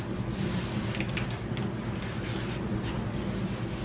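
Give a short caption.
Tack cloth being rubbed by hand along sanded wooden cabinet frames to lift the last sanding dust before staining: faint rubbing strokes over a steady low hum.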